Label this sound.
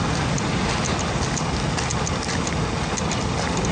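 footsteps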